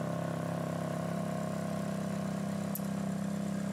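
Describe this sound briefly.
A vehicle engine droning steadily at an even pitch, with voices over it.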